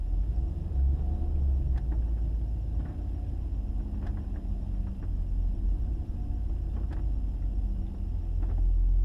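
Truck engine running at low speed with a steady low rumble while the truck creeps forward a little at a time; the rumble swells louder near the end.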